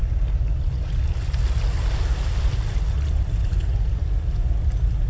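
Wind buffeting the microphone in a steady low rumble, with small waves washing against the breakwater rocks, a little more audibly in the middle of the stretch.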